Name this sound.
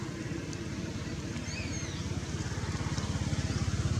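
motor vehicle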